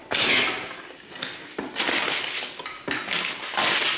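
Cardboard box of a Dremel Fortiflex handled and turned in the hands: a few scraping, rustling knocks with quiet gaps, the loudest near the end.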